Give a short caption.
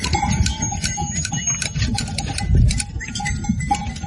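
Shears clipping goat hair in quick, irregular snips, with goats bleating during the shearing.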